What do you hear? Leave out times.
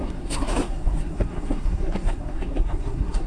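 Close-miked eating sounds: soft, wet chewing and lip smacking on fatty red-braised pork belly.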